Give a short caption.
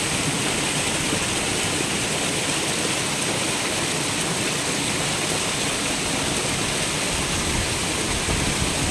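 Dense crowd of red tilapia thrashing at the water surface: a steady churning splash like heavy rain.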